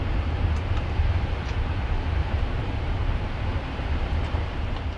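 Boeing 777 freighter rolling out on the runway after touchdown, heard from the cockpit: a steady low rumble with a hiss over it, which cuts off abruptly near the end.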